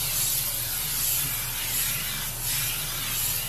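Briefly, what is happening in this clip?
Omni 3000 airbrush hissing steadily as it sprays a light guide circle of paint onto a t-shirt, the hiss swelling and easing a little as the strokes go round.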